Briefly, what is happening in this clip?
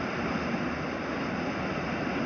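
Loud, steady rushing of turbulent white water churning over rock.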